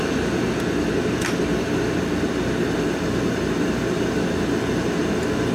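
HTP Munchkin boiler's combustion blower running steadily during an ignition trial, with the gas valve open but no flame lighting: a failed ignition attempt that the boiler reports as an F09 flame fault. A single sharp click about one and a half seconds in.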